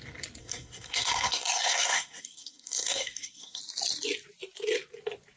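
Hard taco shell bitten into with a loud crunch about a second in, then chewed with several more crunches.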